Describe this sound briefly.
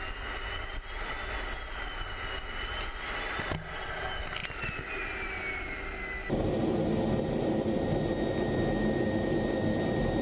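F-16 fighter jet engine and airflow heard inside the cockpit during approach and runway rollout: a steady rush with a high whine.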